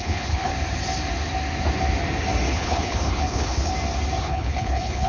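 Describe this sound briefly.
Tobu 800-series electric train passing through a depot's automatic train-washing machine: rushing water spray and a steady hum.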